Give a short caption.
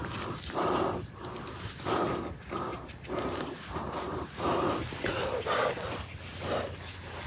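Insects shrilling in a steady, high, even tone. Over it come scattered soft rustles and a few sharp clicks.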